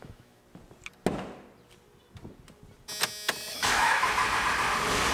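A loud thump about half a second in. Then a 1997 Dodge Ram's 5.9-litre 12-valve Cummins inline-six diesel cranks briefly, catches about three and a half seconds in and runs loudly at idle through a 4-inch straight-pipe exhaust.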